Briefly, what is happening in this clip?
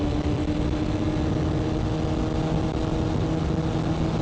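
BMW S1000RR's inline-four engine running under way, its note rising slowly and steadily.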